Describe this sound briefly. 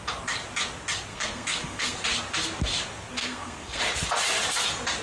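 Cat scratching in its litter box.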